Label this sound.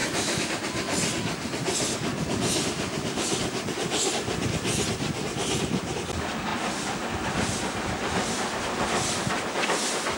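steam locomotive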